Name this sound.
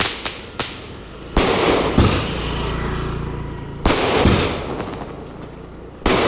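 fireworks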